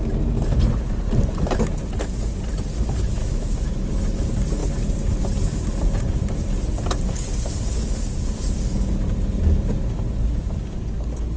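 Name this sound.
car engine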